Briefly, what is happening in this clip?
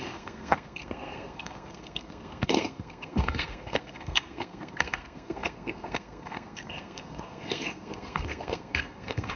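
Close-up chewing of a mouthful of brown rice and chicken, with a metal spoon and fork clicking and scraping against a paper takeaway box.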